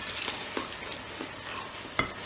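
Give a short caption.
A person eating fried rice and sausage with his hands: irregular chewing and lip smacks, with soft scrapes and taps of fingers gathering rice on a plate.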